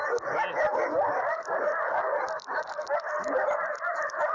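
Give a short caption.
Many kennel dogs barking and yelping at once in a loud, unbroken din.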